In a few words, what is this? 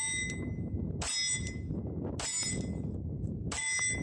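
pistol gunshot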